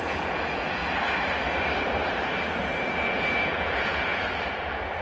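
Airbus A320 jet engines running loud as the airliner rolls along the runway: a dense, steady rush with a thin, high whine on top, swelling slightly in the middle and easing toward the end.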